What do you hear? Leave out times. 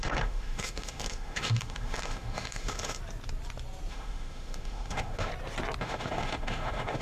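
Handling noise of unboxing: packaging and a USB cable crinkling and rustling, with scattered light clicks and taps against a cardboard box and its insert.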